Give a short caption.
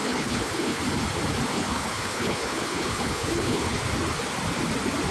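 Water rushing steadily over rocks in a stream.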